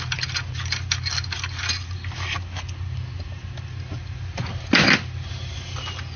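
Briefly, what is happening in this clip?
Metal clicks, clinks and scrapes of tools and parts as a high-pressure fuel pump on a GM 2.4 L engine is pried and wiggled loose.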